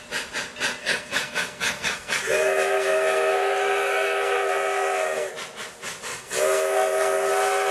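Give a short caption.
Southern Railway 2-8-0 steam locomotive sounding its chime whistle, a chord of several notes. The blasts go long, long, long, short, long, the last four being the long-long-short-long grade-crossing signal. Between the blasts and after the last one, its exhaust chuffs in a steady beat.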